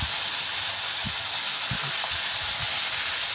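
Raw prawns sizzling in hot mustard oil as they are dropped in to fry, a steady hiss that starts suddenly as they hit the oil and holds evenly.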